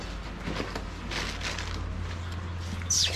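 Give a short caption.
Outdoor market ambience: a steady low hum with scattered knocks and rustles.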